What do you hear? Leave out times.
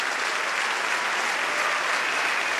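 A large audience applauding at length, with scattered voices in the crowd.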